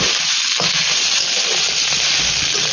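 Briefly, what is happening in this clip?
Pork pieces sizzling in oil in a steel kadai over low flame as the fat renders out of the meat. A metal spatula scrapes and clicks against the pan now and then as the pieces are stirred.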